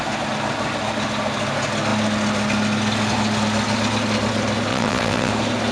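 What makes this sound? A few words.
truck engine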